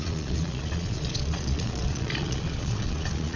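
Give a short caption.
Steady low rumble of a car rolling slowly, heard from inside the car.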